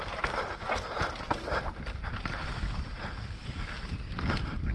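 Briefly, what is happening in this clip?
Mountain bike riding fast down a dirt singletrack: wind rushing over the camera microphone with the rumble of knobby tyres on dirt, and frequent rattles and clicks from the bike over roots and rocks.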